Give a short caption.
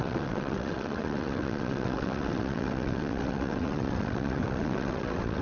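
Motorcycle being ridden at a steady road speed: engine and wind noise, even throughout.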